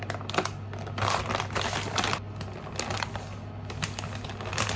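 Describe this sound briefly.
Plastic bag of chicken karaage crinkling and rustling as it is opened and handled, with many irregular clicks and crackles, over a steady low hum.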